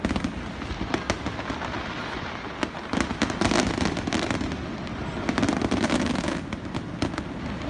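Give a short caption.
Aerial fireworks display: many sharp bangs of shells bursting, some in quick clusters, over a continuous rolling rumble.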